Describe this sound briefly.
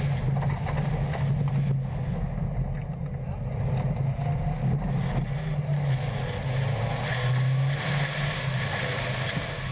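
2011 Subaru WRX's turbocharged 2.5-litre flat-four running hard through a gravel rally course, its pitch rising and falling as the driver accelerates and lifts for corners, over the noise of tyres on loose gravel.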